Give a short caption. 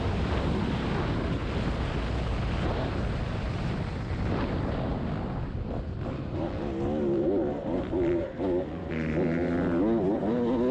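Motocross dirt bike engines racing, revving up and falling off again and again, with several engines overlapping.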